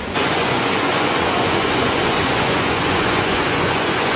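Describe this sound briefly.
Rushing water of the Düden river and waterfall: a loud, steady, even rush.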